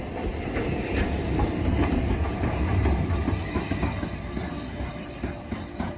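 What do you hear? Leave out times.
Steam locomotive 30925, a Southern Railway Schools class 4-4-0, running past and away with its tender, wheels clicking over the rail joints.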